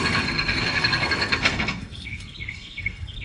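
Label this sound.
chain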